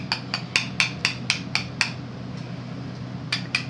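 Hand-held herb grinder clicking as it is twisted, about four sharp clicks a second. The clicking stops about two seconds in and starts again about a second and a half later.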